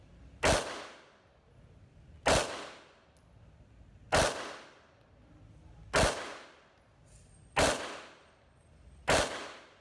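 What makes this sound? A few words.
pistol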